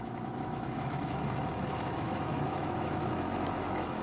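Small Yamaha two-stroke outboard motor running steadily at a fast idle, a steady hum over a low rumble. The motor seems to want to idle high and shuts off if let down to a low idle.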